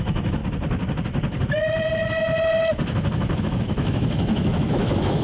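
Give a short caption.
Unrebuilt Bulleid light pacific steam locomotive approaching under steam, its running sound growing steadily louder.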